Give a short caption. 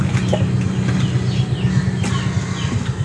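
A steady low hum with a fast flutter, with many short falling bird chirps over it and a few sharp clicks and knocks.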